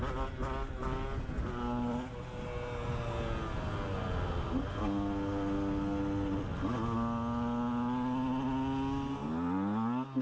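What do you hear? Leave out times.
KTM 125 EXC two-stroke single-cylinder engine running hard as the motorcycle is ridden, holding steady high revs for long stretches.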